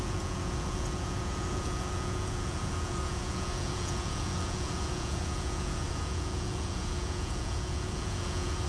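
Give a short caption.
Steady low rumble of a ship's machinery with a constant mid-pitched hum, unchanging throughout.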